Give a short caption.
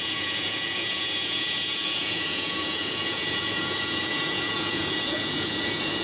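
Large horizontal lathe cutting a rotating steel workpiece: steady machining noise of the spinning part and tool on metal, with several steady high-pitched whining tones from the cut.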